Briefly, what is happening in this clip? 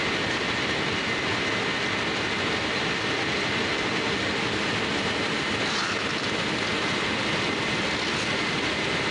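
Industrial machine running a sheet of material over its rollers: a loud, steady mechanical rush with a faint steady whine, broken by a few short hisses.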